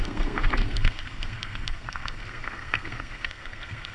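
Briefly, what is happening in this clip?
Trek Stache 7 mountain bike ridden over rocky dirt singletrack: tyres crunching on dirt and gravel, with frequent clicks and knocks as the bike and camera mount rattle over rocks, under a steady low rumble of wind on the microphone.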